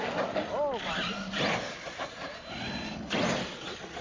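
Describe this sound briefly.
Electric RC monster truck, an Arrma Kraton V2 with a Hobbywing Max6 brushless system, driving hard on asphalt and grass: the motor whine rises and falls with the throttle over tyre noise, with several sharp knocks from landings or hits.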